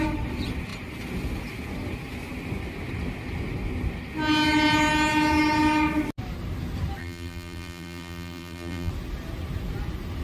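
Train horn sounding twice: one blast ending just under half a second in, then a second steady blast of about two seconds starting about four and a half seconds in. Underneath runs the steady low rumble and rattle of a moving train, heard from its open doorway.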